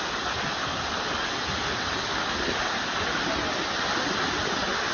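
Muddy floodwater from a dam spillway rushing in a steady, shallow flow across open ground, with wind buffeting the microphone.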